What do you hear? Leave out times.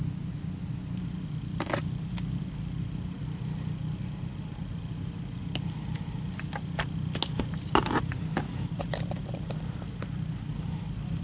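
Box cutter with a new blade slicing through a molded WeatherTech cargo liner: a few short, scattered scraping and clicking sounds.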